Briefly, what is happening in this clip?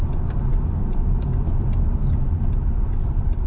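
Car driving along a road: a steady low rumble of engine and tyres.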